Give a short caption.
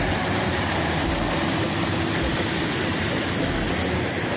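Whitewater rushing over a rocky cascade between granite boulders: a steady, loud roar of falling and churning water.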